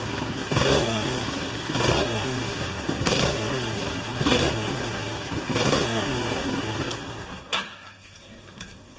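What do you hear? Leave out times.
Yamaha Serow 250's single-cylinder engine starting up, running at idle.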